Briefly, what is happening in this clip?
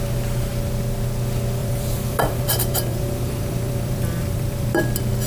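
A large glass beaker being lowered over a burning tea candle and set down on the benchtop: four sharp glass clinks and knocks.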